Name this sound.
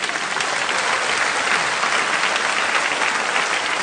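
applause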